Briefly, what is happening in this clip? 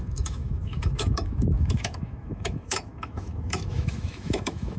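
Irregular sharp plastic clicks and rattles as a zip tie and the plastic console parts are handled and fitted.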